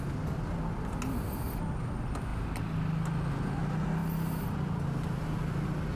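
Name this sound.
vehicle engine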